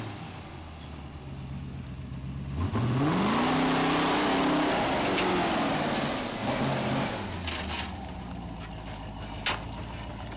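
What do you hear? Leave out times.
Jeep CJ-7 Renegade's 360 cu in (5.9 L) V8 revving hard under load as it climbs a steep dirt slope.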